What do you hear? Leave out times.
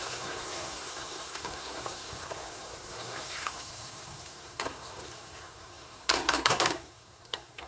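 Hot oil and onions sizzling in a pot as tomato sauce is ladled in.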